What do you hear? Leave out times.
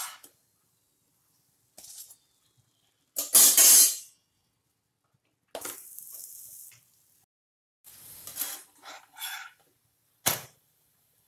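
A slotted steel spatula clinking and scraping against a nonstick frying pan and a plate while a paratha is turned and pressed, with short stretches of sizzling as it fries.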